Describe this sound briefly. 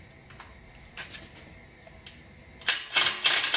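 Cordless impact driver hammering in short rattling bursts as it drives terminal screws in a metal electrical box.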